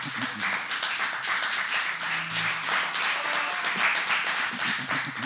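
Audience applauding steadily, a dense patter of many hands clapping at an even level.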